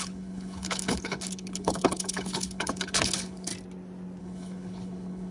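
Boat motor running with a steady low hum. Over it, a quick run of clicks and rattles comes between about a half and three and a half seconds in, while a hooked fish is being brought in.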